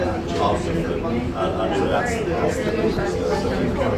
Boone, NC, USA - Edwin Duncan Classroom 200
Teacher and Students talking before Social Work class.